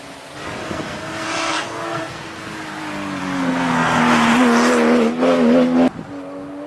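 Porsche 911 rally car approaching at speed and passing close, its engine note falling in pitch as it grows louder, then wavering near the loudest point. The sound cuts off abruptly about five and a half seconds in, leaving a fainter engine note from farther off.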